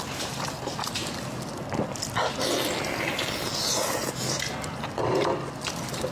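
Close-miked wet eating sounds: lip smacks, slurps and chewing as sauce-soaked meat is bitten and pulled apart with gloved hands, in a string of irregular squelches.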